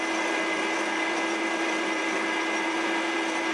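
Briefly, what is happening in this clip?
Metal lathe running under power during a turning pass with a carbide insert bit on a steel shaft: a steady, even machine whine with a few constant tones.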